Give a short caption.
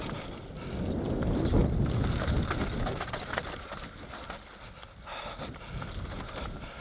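Nukeproof Mega 275 enduro mountain bike descending a dry dirt trail: tyres rolling over dirt and stones, with a constant patter of small knocks and rattles from the bike.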